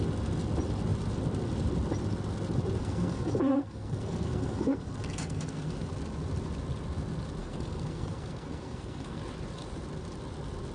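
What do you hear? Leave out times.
BMW 7 Series E38 740 being driven, heard from inside the cabin: a steady low rumble of engine and road noise.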